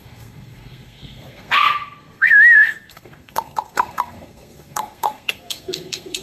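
English bulldog puppies barking and yelping: a sharp bark about one and a half seconds in, a short wavering whine right after it, then a quick, uneven run of short yaps.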